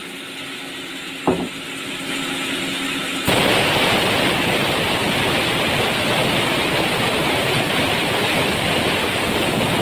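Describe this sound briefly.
Vertical band saw cutting lengthwise through a log, a loud dense noise.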